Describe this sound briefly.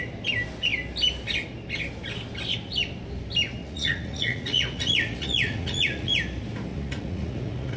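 Small birds chirping.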